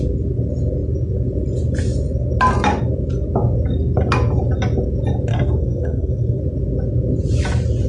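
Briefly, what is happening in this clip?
Wooden spoon knocking and tapping against a steel pot while stirring hot milk.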